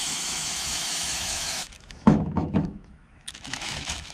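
Aerosol can of food-grade silicone spray hissing in one steady burst into a zip-top bag of air-rifle slugs, cutting off about two seconds in. Shortly after come a few louder knocks, then small crinkles and clicks as the plastic bag is handled.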